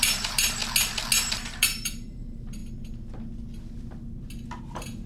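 Wind-up cymbal monkey toy clashing its small metal cymbals together at about four or five clashes a second, stopping about one and a half seconds in, followed by a few faint clicks.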